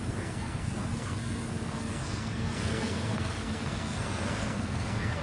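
Steady rumble of motor-vehicle traffic running close by, swelling a little about three seconds in.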